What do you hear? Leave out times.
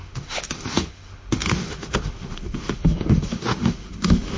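A cardboard box being handled and opened: irregular knocks, scrapes and rustles of cardboard.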